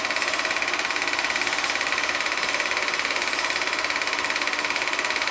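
Railvac vacuum-excavation train hauled by Class 66 diesel locomotives passing at speed: a steady rolling noise of the vehicles going by, with a fast, even rhythm.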